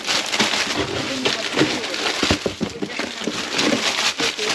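Crinkling plastic food packaging and cardboard being handled and shifted about, with scattered knocks as packs are set down.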